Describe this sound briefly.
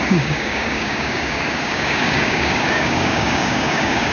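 Sea waves washing against the shore.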